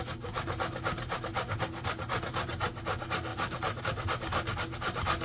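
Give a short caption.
Carrot grated by hand on a stainless steel box grater: a long run of quick, rhythmic rasping strokes, a short pause.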